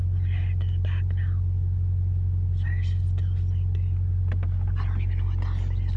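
A woman whispering in short bursts over a steady low hum in a car cabin, with a few faint clicks.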